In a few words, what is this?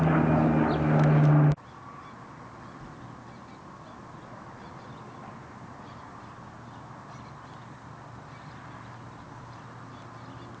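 propeller aircraft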